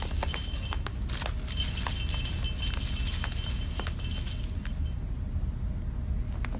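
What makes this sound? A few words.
bell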